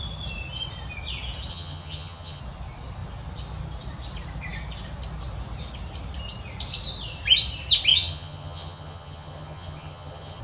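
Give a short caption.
Outdoor ambience of small birds chirping in short repeated phrases over a steady low rumble and a faint high insect drone.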